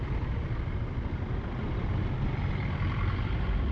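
Motorcycle riding in city traffic: steady engine, road and wind noise, with a faint higher tone joining in during the second half.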